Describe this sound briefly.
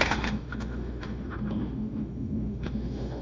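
Plastic clicks and knocks from a Sony My First Sony cassette player and a cassette tape being handled, in three bursts of clicking with short pauses between, over a steady low hum.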